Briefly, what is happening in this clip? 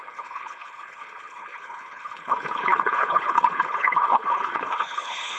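Scuba diver breathing through a regulator underwater.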